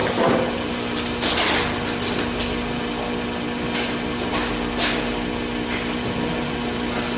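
Steady electrical hum, with a few faint knocks and taps scattered through it.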